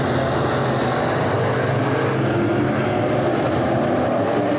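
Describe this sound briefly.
A pack of B-Modified dirt-track race cars racing, several V8 engines running at once in a loud, continuous layered drone that wavers up and down in pitch as the cars lap the track.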